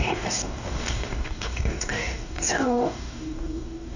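Soft whispered speech, one short phrase about two and a half seconds in, among scattered light clicks and a brief rustle as a sheet of paper is picked up off a bench.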